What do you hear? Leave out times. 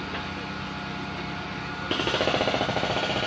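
Urban vehicle engine noise: an engine running steadily.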